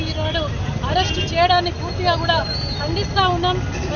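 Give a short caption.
Raised voices shouting protest slogans in a high, strained pitch, over a steady low rumble of street traffic.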